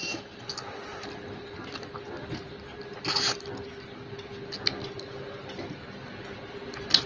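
A child slurping instant ramen noodles and chewing, with one loud, hissing slurp about three seconds in.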